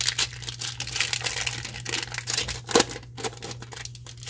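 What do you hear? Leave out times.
A Magic: The Gathering booster pack's foil wrapper being torn open and crinkled.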